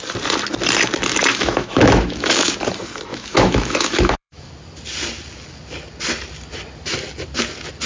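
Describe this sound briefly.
Hands pressing and kneading iceberg slime studded with foam beads.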